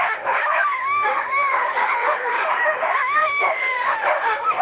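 Many harnessed sled dogs barking and yipping at once: a dense, unbroken chorus of overlapping high yelps.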